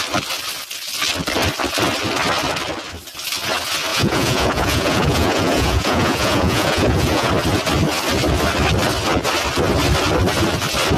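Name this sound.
distorted audio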